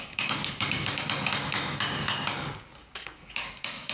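Quick light taps like a small hammer striking, about six or seven a second, with a short break about three seconds in.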